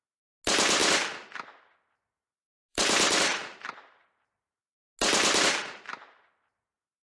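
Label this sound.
submachine gun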